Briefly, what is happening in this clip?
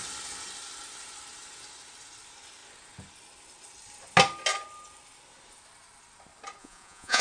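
Marinated chicken pieces sizzling in a hot pressure cooker.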